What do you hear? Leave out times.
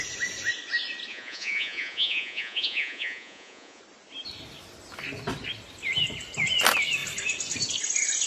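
Birds chirping and singing, many short high calls one after another.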